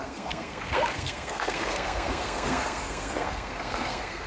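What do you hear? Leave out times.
Beach ambience: a steady wash of small waves and wind, with faint scattered clicks and scuffs.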